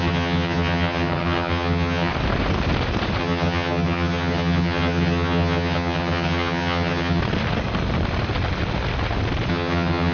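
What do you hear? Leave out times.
Motorcycle riding at a steady speed: wind rushing over the microphone, with engine and road noise beneath it, steady throughout.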